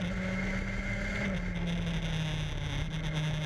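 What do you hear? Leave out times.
A vehicle's engine heard from an onboard camera at speed on a race track, its pitch climbing and dropping several times as it is driven through the corners and straights, over a steady rush of wind and a thin high whine.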